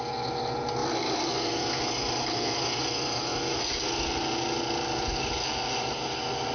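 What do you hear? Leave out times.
Benchtop drill press running steadily while its bit grinds down through an iPhone 5s home button and the phone body. There are a few sharp snaps.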